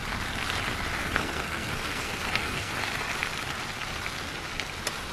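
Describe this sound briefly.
Bicycle tyres rolling over gravel: a steady crunching hiss with many small scattered clicks of loose stones.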